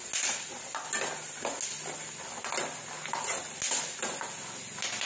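Steel spoon stirring boiled peanuts in hot oil in a stainless-steel kadai, giving irregular clinks and scrapes against the pan over a faint sizzle of frying.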